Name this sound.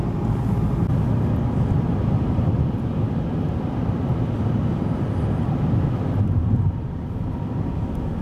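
vehicle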